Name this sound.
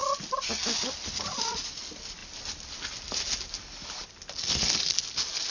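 chicken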